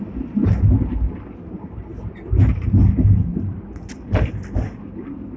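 Sixth-generation Hong Kong double-decker tram running along its street track, heard from the lower deck: a steady low rumble from the wheels and running gear, broken by knocks and rattles from the car every second or two.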